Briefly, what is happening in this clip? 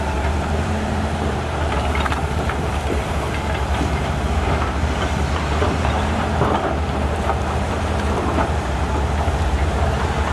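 Volvo EC210B LC excavator's diesel engine running steadily under working load, a constant low hum, with scattered clanks and knocks from the digging.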